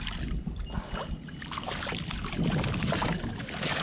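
Water slapping and splashing around a plastic fishing kayak, with scattered short knocks and clatter on the hull and a steady low rumble underneath.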